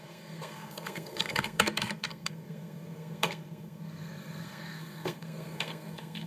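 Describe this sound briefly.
Typing on a computer keyboard: irregular keystroke clicks.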